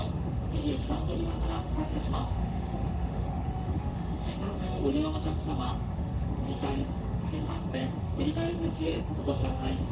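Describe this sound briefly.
Steady running rumble heard inside a JR 113-series electric train car, with people talking indistinctly throughout.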